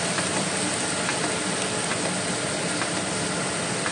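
Chopped fenugreek leaves frying in a pan with a steady sizzle while they are stirred in, with a few faint clicks of the spoon against the pan about once a second.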